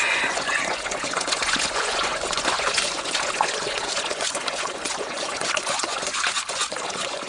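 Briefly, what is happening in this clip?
Water pouring and splashing steadily, an unbroken rush with small splashes through it.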